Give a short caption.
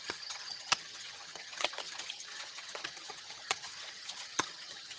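Steady rain in a forest, with many scattered drops tapping sharply on a tarp shelter, over a steady high-pitched chirring of night insects.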